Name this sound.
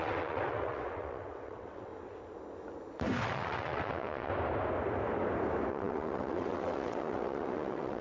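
firework shell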